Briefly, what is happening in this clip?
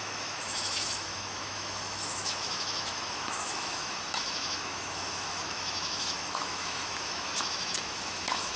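Insects chirring steadily in pulsing high-pitched bands.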